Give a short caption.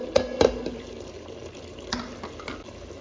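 Wooden spatula stirring a pot of pig's trotters stewing in an aluminium pressure-cooker pot, with clicks and scrapes against the metal over the sizzle of the cooking liquid.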